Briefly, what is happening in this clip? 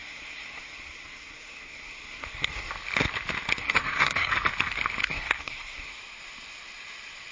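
Waterfall cascading over rocks close to the microphone, a steady rushing hiss.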